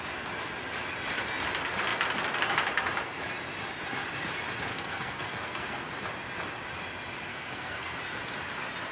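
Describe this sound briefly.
Boxcars of a freight train rolling past at steady speed, wheels clicking over the rail joints under a continuous rumble and rattle of the cars.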